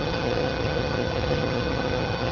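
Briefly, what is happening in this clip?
Steady electrical whine made of several constant tones over hiss.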